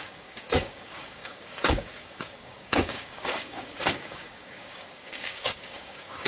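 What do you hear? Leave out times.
Blade chopping into a plant stem near its base.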